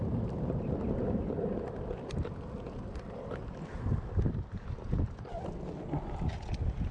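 Wind buffeting the microphone, uneven and gusty, over surf washing against shoreline rocks, with a few light clicks.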